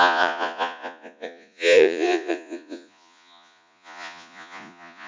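A short vocal sound about two seconds in, with a few light clicks before it. Then, from about four seconds in, a knife and fork scrape and saw at a steak in a foam takeaway tray, a fainter scratchy sound made of many small strokes.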